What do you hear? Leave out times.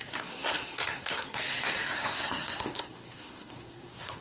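A deck of tarot cards being shuffled by hand: a run of quick flicks and taps of card on card.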